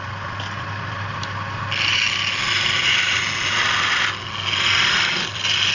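A flat scraping tool cutting a spinning wooden blank on a lathe: a continuous rasping scrape over the lathe's steady low hum. The scrape grows louder about one and a half seconds in and dips briefly twice after that.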